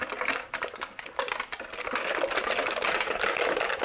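Cubes of white almond bark being popped out of a plastic tray and dropped onto a layer of chocolate chips in a slow cooker crock: a quick, dense clatter of clicks and knocks.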